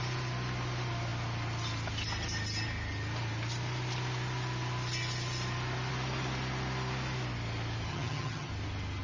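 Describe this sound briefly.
Off-road vehicle engine running as it drives along a trail, its low drone stepping up and down in pitch with the throttle. Several brief rushes of hiss from brush and branches swishing against the body.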